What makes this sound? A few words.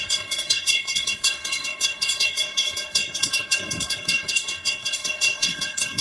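crossing bell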